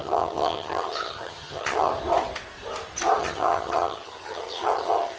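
Dogs barking repeatedly in kennels, many short barks overlapping one another.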